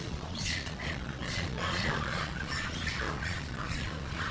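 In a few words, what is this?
monkey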